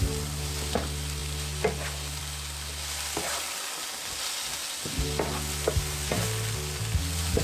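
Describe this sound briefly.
Shredded cabbage, carrots and sweet peppers sizzling as they stir-fry in a frying pan, with a wooden spoon stirring and knocking against the pan every so often.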